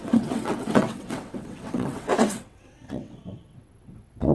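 Clear plastic packaging and tape crinkling and rustling as they are pulled off, for about two and a half seconds. A short knock comes near the end.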